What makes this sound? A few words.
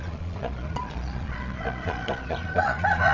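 rooster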